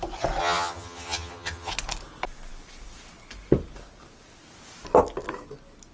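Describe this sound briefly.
A pot is set down on a gas stove.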